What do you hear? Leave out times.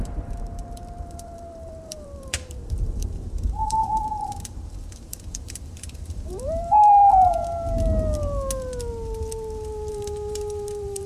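Wolves howling in a night ambience: long howls that rise quickly and slide slowly down in pitch, coming in three waves, often two voices together. Short higher calls come in between, over a low rumble and scattered clicks.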